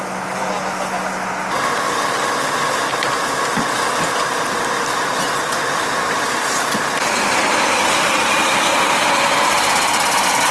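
A team coach's engine running, getting steadily louder in the last few seconds, then cut off abruptly near the end.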